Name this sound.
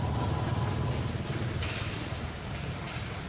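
vehicle engine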